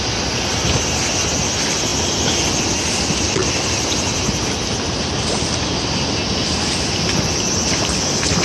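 Steady outdoor noise with an insect chorus hissing in the background, a single click about three seconds in, and a few knocks of footsteps or phone handling near the end.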